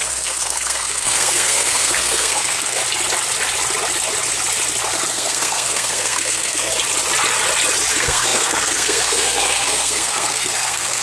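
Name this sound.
water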